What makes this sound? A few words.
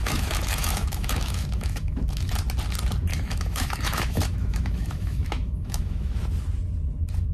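plastic packaging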